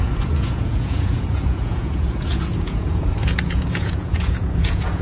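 Plastic trash bag crinkling and rustling as rubbish is gathered out of a car's footwell, in quick bursts over the second half, over a steady low rumble.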